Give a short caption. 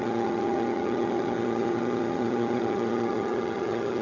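Electric pottery wheel motor running at a steady speed: an even hum with several steady whining tones over it.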